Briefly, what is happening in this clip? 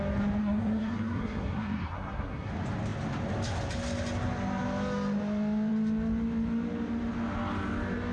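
Racing sedan's engine heard from inside the cockpit under hard driving. Its pitch climbs and drops with shifts and corners.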